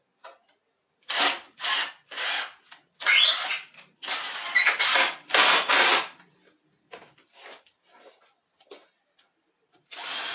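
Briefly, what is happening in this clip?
Cordless drill drilling and screwing through white melamine board into solid pine. It runs in clusters of short trigger bursts.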